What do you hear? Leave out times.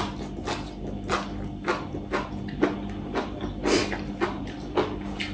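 A person chewing a mouthful of food by mouth.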